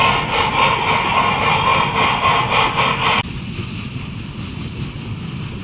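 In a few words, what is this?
model train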